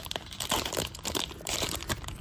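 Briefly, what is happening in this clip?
Baseball card pack wrapper being torn open and crinkled by hand: a dense, irregular run of crackles and rustles.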